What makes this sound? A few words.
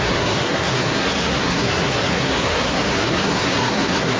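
waterfall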